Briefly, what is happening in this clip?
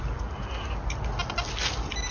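Nokta pinpointer probe beeping in several short bursts of rapid, steady-pitched pulses.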